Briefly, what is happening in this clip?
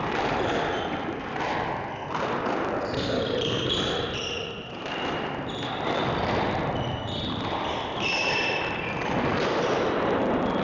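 Squash rally: the ball being struck by rackets and hitting the court walls in a run of sharp, echoing thuds at an irregular pace.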